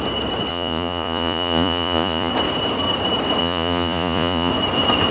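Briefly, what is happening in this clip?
English Electric Class 40 diesel locomotive 40106 running slowly with its train, a steady high whistle from its turbocharger held over the engine and wheel rumble. The sound grows slowly louder as the locomotive comes closer.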